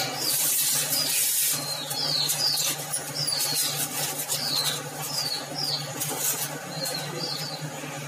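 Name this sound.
bird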